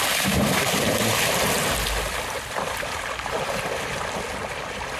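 Hunting dog splashing out through the water on a retrieve, sent after a downed duck. The splashing is loudest in the first second, then fades over the next couple of seconds to a soft wash of water.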